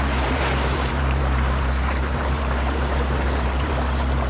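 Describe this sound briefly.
Sea washing against the shore under a steady low hum.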